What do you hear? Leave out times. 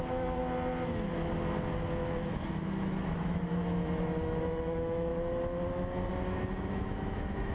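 Sport motorcycle engine running at highway cruise, heard from the bike itself with steady low wind rumble.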